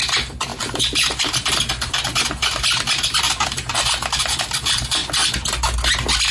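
Hand edge burnisher rubbed quickly back and forth along the inked edge of tooling leather: a steady run of short, scratchy rubbing strokes.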